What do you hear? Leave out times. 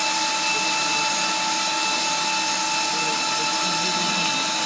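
Protective-film roll cutting machine running, its circular blade cutting through a spinning roll of plastic film: a steady machine whine of several held tones over a hiss.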